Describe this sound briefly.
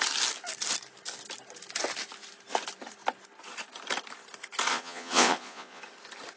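Crumpled paper packing and snack packets rustling and crinkling as they are handled inside a cardboard shipping box, with irregular sharp crackles.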